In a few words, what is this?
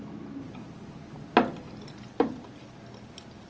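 mug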